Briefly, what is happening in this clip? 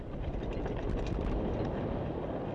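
Mountain bike riding fast down a dirt singletrack: tyres rolling over dirt and leaf litter with a steady rush of wind on the microphone.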